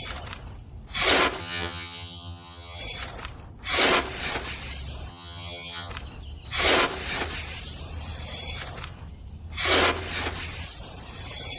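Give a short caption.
A small scoop scraping through sand and gravel in a plastic bucket and tipping it into a toy cement mixer's drum.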